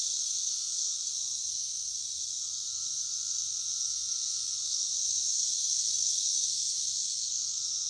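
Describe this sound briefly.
Chorus of 17-year periodical cicadas: a loud, steady, high-pitched whine from a great many insects.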